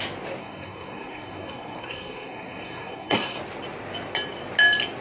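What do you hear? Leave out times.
A metal spoon clinking and scraping against a glass bowl as food is scooped and stirred: a series of about eight sharp clinks, a few with a short glassy ring.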